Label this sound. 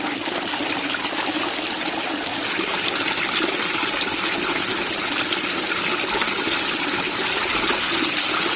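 water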